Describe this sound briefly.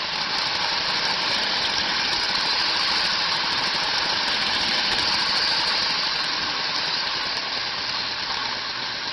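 Marx tinplate toy train running on three-rail tubular track, heard close up from a camera riding on one of its cars.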